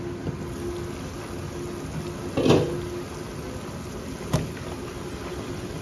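A large aluminium pot of vegetable stew simmering on a gas stove, a steady bubbling hiss. A louder knock comes a little over two seconds in and a sharp click about a second and a half later as the glass lid is taken off. There is a small knock near the end as eggplant chunks go into the pot.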